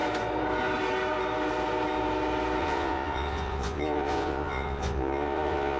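Locomotive air horn sounding a steady multi-note chord, heard from inside the cab: a long blast, a short blast about three and a half seconds in, then another long blast. The low rumble of the moving locomotive runs underneath.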